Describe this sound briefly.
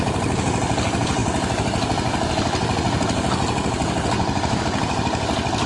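Two-wheel power tiller's single-cylinder diesel engine running steadily under load while ploughing wet paddy mud, on a trial run after repair.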